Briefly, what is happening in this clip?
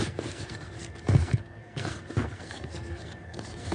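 Small cardboard product boxes being handled and moved: scraping and rustling of cardboard with several sharper knocks.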